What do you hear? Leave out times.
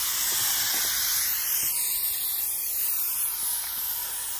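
A 5-inch gauge live steam locomotive running along the track.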